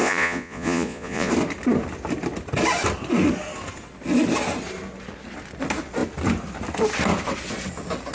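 Plastic evaporator shroud of a GE refrigerator being handled and pressed into place: irregular knocks, clicks and rubbing of plastic against the compartment wall.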